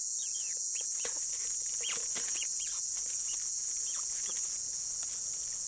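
Night-time tropical forest insect chorus: a steady high-pitched trilling buzz, with faint short chirps scattered through it.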